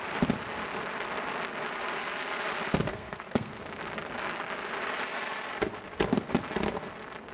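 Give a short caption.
Fireworks display: aerial shells bursting with sharp bangs at irregular intervals, several coming in quick clusters, over a continuous hiss.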